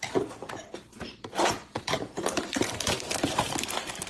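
A short, sharp tear about one and a half seconds in, then steady crinkling as a plastic trading-card pack wrapper is pulled open by hand.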